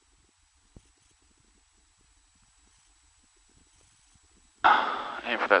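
Steady, quiet cockpit intercom background with a faint low rumble of the Cessna 172S engine muffled by the headset microphone. A man's voice comes in near the end.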